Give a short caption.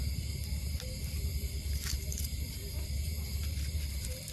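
Metal tweezers picking at soft rotten wood, with a few faint small cracks and scrapes of wood fibres over a steady low hum.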